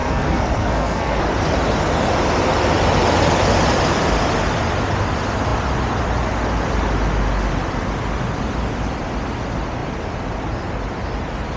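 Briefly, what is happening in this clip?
Road traffic on a wide multi-lane road.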